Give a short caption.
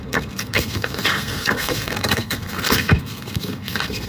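Paper CD booklet being handled and its pages turned, making irregular rustles and sharp crisp flicks.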